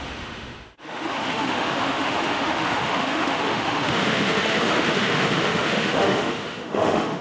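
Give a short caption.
Hot oil sizzling faintly as kapse, fried dough pastries, deep-fry in a large wok, with a few small ticks.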